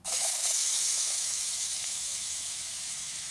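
Rehydrated hash browns hitting hot bacon grease in a metal pan: a loud frying sizzle starts suddenly about half a second in and carries on steadily, easing slightly.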